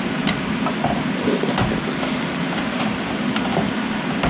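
Several sharp plastic clicks and knocks as a new developing unit is set and seated into its slot in a Konica Minolta C1070 press's drawer, over a steady low background hum.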